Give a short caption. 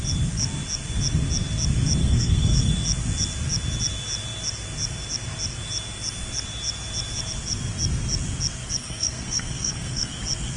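Cricket chirping steadily in rapid, evenly spaced pulses, over faint steady hum.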